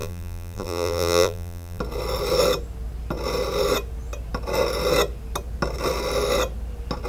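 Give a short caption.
Whetstone rubbed back and forth along the wet steel blade of a rubber-tapping knife.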